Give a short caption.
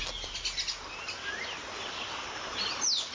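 Rainforest ambience: several birds chirping and whistling.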